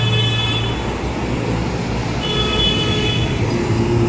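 Road traffic noise from a busy street: vehicles and trucks running, steady throughout, with a faint high steady tone briefly near the start and again about two and a half seconds in.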